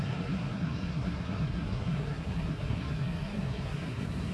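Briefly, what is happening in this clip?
Boeing 777F's two General Electric GE90 turbofan engines at takeoff power during the takeoff roll.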